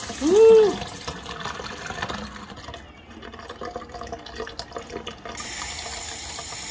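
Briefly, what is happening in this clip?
Kitchen tap running a thin stream into a stainless steel sink.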